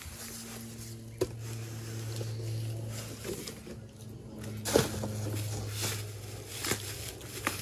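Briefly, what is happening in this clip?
Plastic wrapping crinkling and rustling, with cardboard scraping, as a folding solar panel is pulled from its bag and box; a few sharp rustles stand out.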